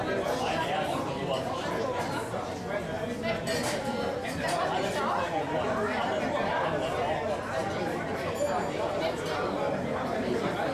Köln, Zülpicher Str. - Oma Kleinmann
famous again for their schnitzels. retaurant ambient, before dinner.
Köln, Deutschland, 19 May 2010